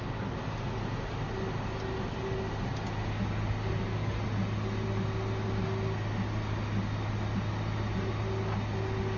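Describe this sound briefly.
Tractor engine running steadily under load, heard from inside the cab while it pulls a small square baler through a hay windrow.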